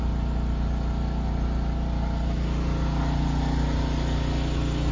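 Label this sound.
engine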